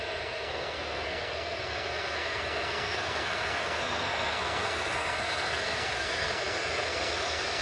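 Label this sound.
jet engine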